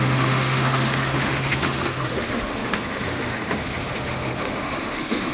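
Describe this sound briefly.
A garden hose stream pouring steadily into a plastic kiddie pool that is being filled with water.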